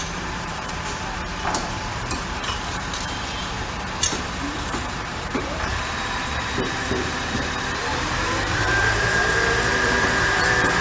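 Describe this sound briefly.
Crane engine running under load.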